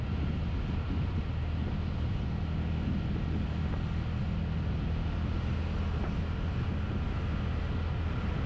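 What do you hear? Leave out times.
TVS Ntorq 125 scooter being ridden at speed: its single-cylinder engine running under steady wind rumble and road noise on the camera's microphone.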